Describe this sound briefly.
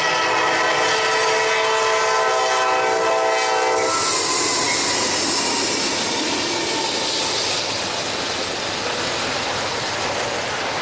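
Horn of a Norfolk Southern GE C40-9W diesel locomotive sounding a chord in the grade-crossing signal: long, long, short, long.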